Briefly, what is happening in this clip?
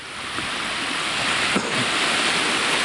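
Small waves from the Black Sea washing up on a sandy beach, the wash swelling and easing, with wind buffeting the microphone.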